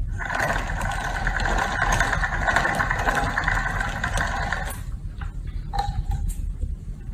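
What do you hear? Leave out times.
Small electric motor and gearing of an automatic spinning cat toy whirring as it swings its feather wand around.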